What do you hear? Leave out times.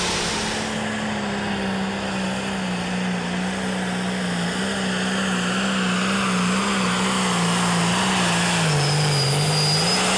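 Turbocharged diesel engine of a 4.1 Limited Pro Stock pulling tractor running low.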